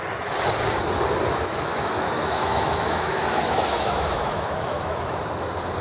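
A car driving past close by on asphalt. Its tyre and engine noise swells about half a second in and eases a little in the last few seconds.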